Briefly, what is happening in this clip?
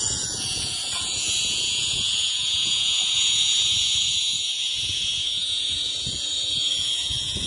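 Outdoor ambience on a handheld phone microphone: uneven low wind rumble buffeting the mic, with a steady high-pitched hiss above it.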